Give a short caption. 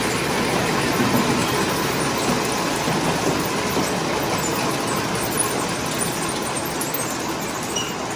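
Baguley-Drewry diesel locomotives double-heading a narrow-gauge train slowly past and drawing to a halt: a steady engine and wheel-on-rail rumble.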